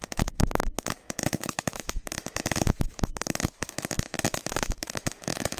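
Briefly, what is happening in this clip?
Ground firework fountain spraying sparks with a steady hiss.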